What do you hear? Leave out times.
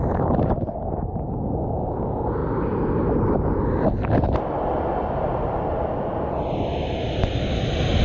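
Ocean water rushing and sloshing close against the microphone, a heavy low rumble of moving seawater with several swells of brighter splashing hiss.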